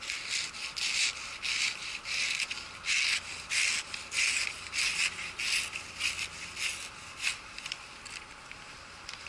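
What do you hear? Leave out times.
Newspaper crackling and rustling as it is handled and pushed down onto the edges of two carbon steel knives clamped in a vise, the blades slicing through the paper.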